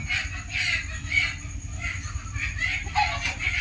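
Birds calling in short, irregular bursts throughout, over a steady low rumble.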